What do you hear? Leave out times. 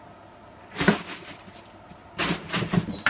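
A cat playing with a fabric play tunnel and floor toys.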